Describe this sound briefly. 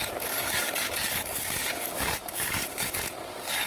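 Hand-held chisel cutting into a spinning wooden blank on a wood lathe.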